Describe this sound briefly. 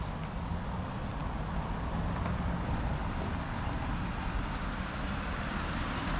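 A car passing along a street.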